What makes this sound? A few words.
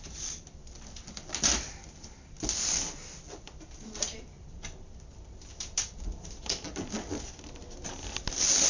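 plastic wrap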